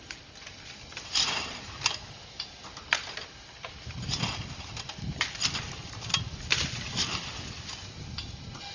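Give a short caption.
Shotguns firing at clay targets: several shots in quick succession.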